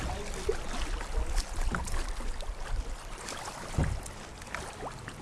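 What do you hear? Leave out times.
Water splashing and lapping against a kayak's hull as it is paddled through choppy water.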